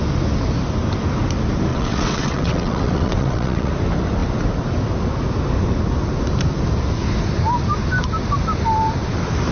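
Sea surf breaking and washing over rocks, with wind buffeting the microphone as a steady rumble.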